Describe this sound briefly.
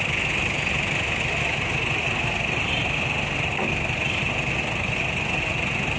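Mobile crane engines running steadily under load while holding a truck-mounted drilling rig in the air, with a steady high-pitched hiss above the low rumble.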